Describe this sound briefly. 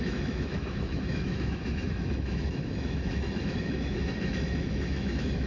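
Freight train of covered hopper cars rolling past, a steady rumble of steel wheels running on the rails.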